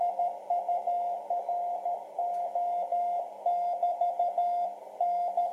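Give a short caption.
Morse code (CW) on a 10 MHz amateur radio transceiver's speaker: a single mid-pitched tone keyed on and off in dots and dashes over a steady hiss of band noise heard through a narrow receive filter.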